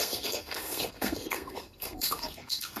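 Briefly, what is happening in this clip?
Close-up crunching bites and chewing of raw cucumber.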